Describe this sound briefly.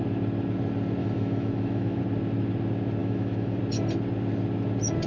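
Caterpillar motor grader's diesel engine running steadily under load, heard from inside the cab.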